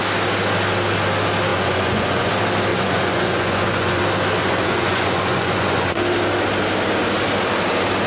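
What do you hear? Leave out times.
Steady machinery noise of a factory trawler's fish-processing line: a constant low hum of motors under an even hiss.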